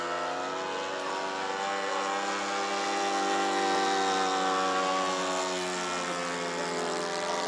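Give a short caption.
Engine of a radio-controlled model airplane in flight, a steady propeller drone whose pitch wavers slightly as the plane manoeuvres.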